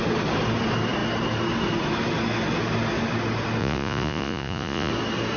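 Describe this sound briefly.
New York City subway train pulling into an underground station along the platform.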